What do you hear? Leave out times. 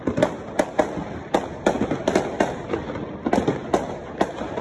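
Fireworks going off all around at once.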